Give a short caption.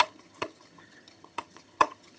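Irregular small clicks and scrapes of a thin metal tool prying and working at the black plastic housing of an electric cookie maker.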